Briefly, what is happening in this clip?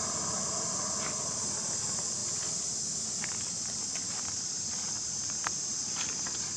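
Steady high-pitched chorus of insects shrilling in the background.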